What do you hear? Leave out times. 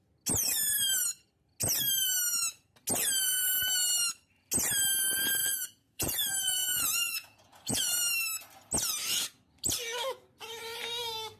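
Otter calling.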